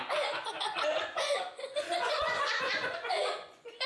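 A woman and a girl laughing hard, in fits and bursts.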